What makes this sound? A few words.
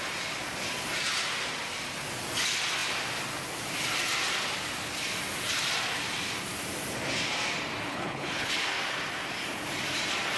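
packaging machine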